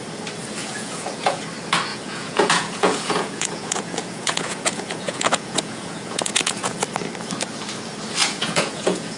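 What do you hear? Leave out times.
Thick chicken and dumplings stew simmering in an open pot.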